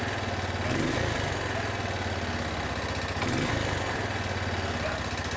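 A Bashan 250 ATV's engine running steadily, with an even, rapid firing beat.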